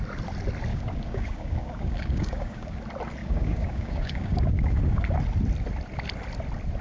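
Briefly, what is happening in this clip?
Kayak paddle strokes dipping and splashing in the water, with drips off the blades, under gusts of wind buffeting the microphone.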